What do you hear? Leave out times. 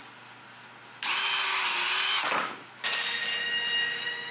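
Cordless drill boring holes into a ski for the binding screws.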